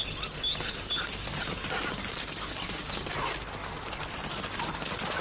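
A bird repeats a short arched chirp about twice a second, stopping after about a second and a half. Then come faint rustling and light thuds of sloughis' paws running through grass, loudest near the end.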